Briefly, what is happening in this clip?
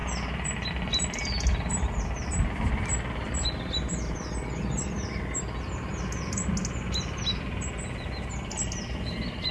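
Small birds chirping and singing.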